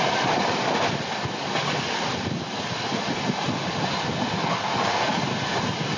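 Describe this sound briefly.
Passenger train running on the rails, its wheels clicking over the rail joints.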